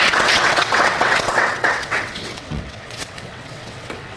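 Audience applauding, a dense patter of many hands clapping that fades away about two and a half seconds in.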